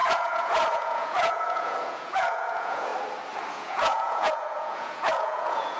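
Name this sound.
dog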